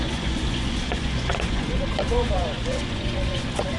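Hands working whipping twine on the end of a three-strand rope: a few faint clicks and handling sounds, about four in all, over a steady low rumble.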